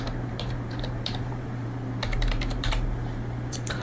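Typing on a computer keyboard: faint, irregular key clicks at an uneven pace as a password is keyed in.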